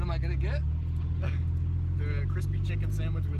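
Car engine and road rumble heard inside a moving car's cabin: a loud, steady low drone, with a few short bits of voice over it.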